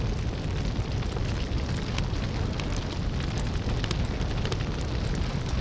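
Vinyl record surface noise from a stylus in the groove: a steady hiss with a strong low rumble and a dense scatter of crackles and pops.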